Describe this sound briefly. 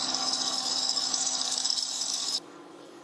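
Milling machine end mill cutting through thin-wall rectangular hollow-section tube under flood coolant: a loud, steady cutting whine made of several steady tones.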